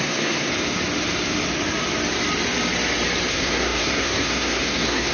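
Steady rush of a hard water jet from an open gate valve on a running sprinkler pump, spattering against a wooden fence, with the pump's low hum beneath it. The pump is primed and pumping at full flow.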